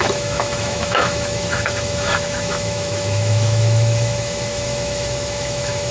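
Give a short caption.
Light rustling and clicking as a Lego model garbage truck is moved against crumpled paper and cardboard trash.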